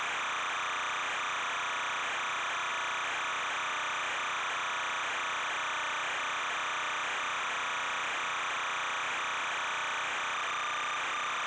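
Loud, unchanging hiss-like noise with a faint wavering tone near the middle of the range and no separate sounds.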